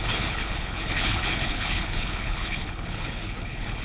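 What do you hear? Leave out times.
Wind buffeting the microphone of a camera on a motorcycle riding at road speed, a steady rushing hiss over the low rumble of the bike's engine and tyres.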